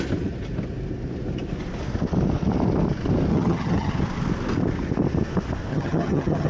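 Steady rumble of a car driving. About one and a half seconds in it gives way to wind buffeting the microphone of a camera mounted outside the moving car, in irregular gusts that grow louder.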